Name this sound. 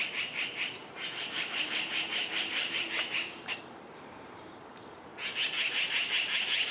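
magpie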